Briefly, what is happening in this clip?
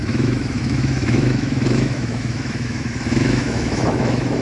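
ATV engine running while being ridden over a trail, holding a fairly steady note that rises and falls a little with the throttle. A few short knocks and clatters are heard along the way.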